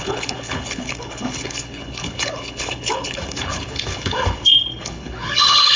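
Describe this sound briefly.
Nubian goat kid sucking on a feeding-bottle nipple, a run of small clicking and slurping sounds.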